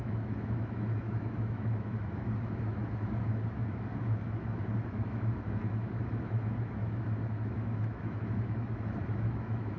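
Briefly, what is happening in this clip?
Steady cabin drone of an Airbus A380 in flight, engine and airflow noise with a strong low hum.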